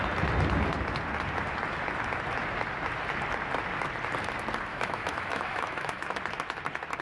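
Stadium crowd clapping, with no cheering or chanting, the dense applause thinning out toward the end into separate claps.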